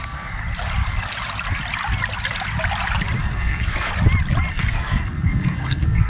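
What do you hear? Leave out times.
Choppy lake water lapping and splashing against an inflatable kayak, under a low, uneven rumble of wind buffeting the microphone. Waterfowl call now and then in the background.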